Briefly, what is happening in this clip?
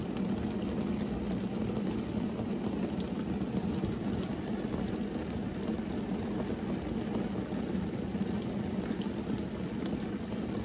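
Rain falling on a car's windscreen and body, heard from inside the car: a steady wash of rain with scattered small ticks of single drops, over a steady low hum.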